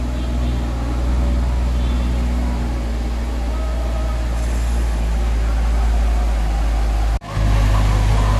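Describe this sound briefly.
Tractor engine running steadily as it drives a spray rig along at walking pace.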